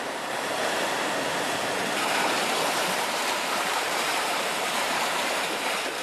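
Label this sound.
ocean waves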